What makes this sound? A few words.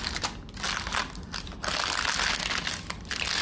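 parchment paper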